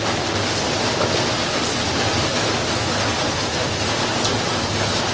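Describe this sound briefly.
Steady rain falling, an even hiss throughout, with a few faint ticks on top.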